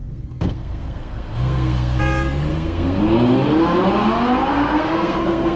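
Car engine heard from inside the car, pulling harder with its pitch rising steadily from about three seconds in and levelling off near the end. A short beep sounds about two seconds in.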